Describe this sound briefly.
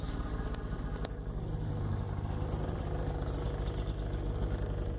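Ski-Doo Tundra snowmobile engine running.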